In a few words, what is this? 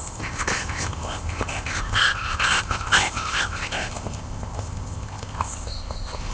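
dog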